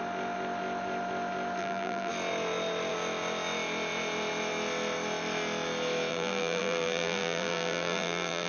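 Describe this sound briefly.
Small 80–100 W mini table saw running with a steady whine.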